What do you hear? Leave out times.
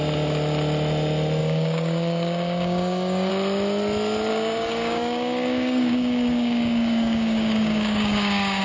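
Honda CBR1000RR sport bike's inline-four engine running on track, heard from the bike itself.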